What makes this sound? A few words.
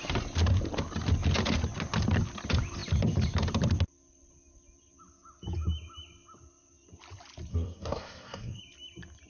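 insects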